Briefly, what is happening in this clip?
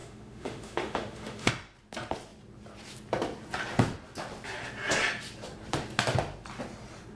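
Kick scooter clattering on a concrete floor during trick attempts: an irregular string of sharp knocks and bangs as the deck and wheels hit the ground.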